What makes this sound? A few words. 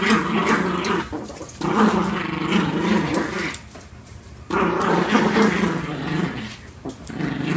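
dog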